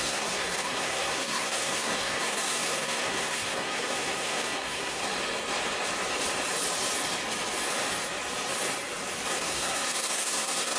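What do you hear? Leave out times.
MagneGas2-fuelled cutting torch flame burning steadily against tungsten, an even, unbroken hiss.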